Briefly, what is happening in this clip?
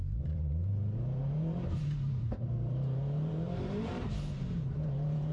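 Turbocharged Scion FR-S flat-four engine accelerating hard, heard from inside the cabin.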